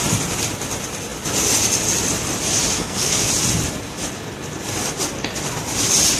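Rubber-bladed wiper (squeegee) dragged in repeated strokes across solar panel glass, spreading a thin coat of wet epoxy: a run of about six or seven hissy swishes with short gaps between them, the loudest near the end.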